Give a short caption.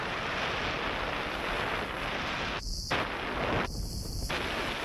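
Steady rushing of wind on a selfie-stick camera's microphone, mixed with skis sliding over groomed snow on a fast ski descent.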